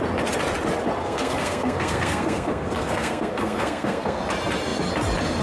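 Battery-powered toy train running round a plastic track, a fast, irregular stream of clicks and rattles from its motor and wheels on the track.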